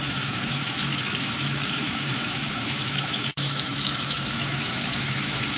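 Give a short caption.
A thin jet of water from a small tube spraying onto a soap-foamed plastic toy car and splashing into a shallow tub of water below, steady throughout, with a steady low hum underneath.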